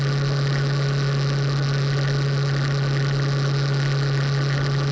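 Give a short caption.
Motorcycle engine running steadily while riding at road speed, with wind rushing past.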